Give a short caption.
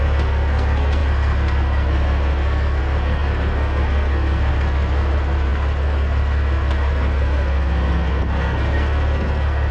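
The CAT C15 diesel of a 2006 Peterbilt 379 running at a steady low idle, heard close to the exhaust stack, as the truck reverses slowly.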